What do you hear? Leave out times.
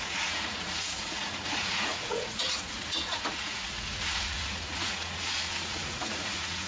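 Stir-fry sizzling in a wok as freshly added napa cabbage, glass noodles and pork are tossed, with a metal spatula scraping and clicking against the pan.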